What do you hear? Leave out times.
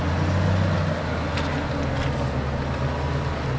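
Off-road vehicle's engine running steadily at low revs as it crawls slowly over rock.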